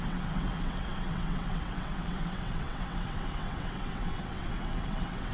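Breadcrumb-coated fish slices frying in shallow hot oil in a pan, a steady sizzle over a low rumble, with a low hum that stops about two and a half seconds in.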